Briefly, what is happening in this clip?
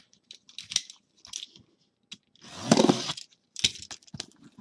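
Plastic shrink wrap crinkling and tearing and a cardboard box lid being handled as a sealed trading-card box is opened: a few light clicks.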